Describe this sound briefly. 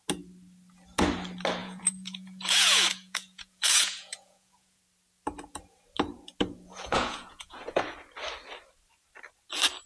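Cordless drill-driver running in reverse in short stretches with a steady hum, backing tight Phillips screws out of an e-bike hub motor's side cover. Loud, sharp rattling bursts come in between the stretches of hum.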